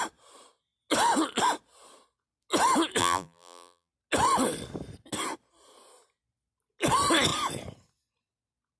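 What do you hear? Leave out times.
A person coughing hard in five bouts, several of them two quick hacks in a row, with quieter in-breaths drawn between the bouts.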